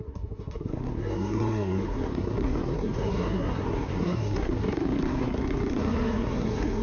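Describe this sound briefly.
Honda 400EX quad's single-cylinder four-stroke engine running hard as it is ridden off-road, its revs rising and falling again and again.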